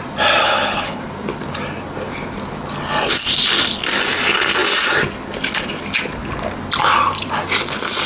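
Close-miked eating: a man biting and sucking meat off a pork spine bone held in his fingers, with wet slurping loudest around three to five seconds in and sharp lip smacks and chewing after.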